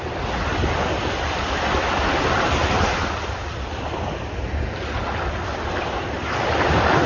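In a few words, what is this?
ocean waves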